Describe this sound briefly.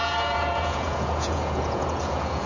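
Diesel locomotive's multi-chime air horn sounding: a long blast that slowly fades.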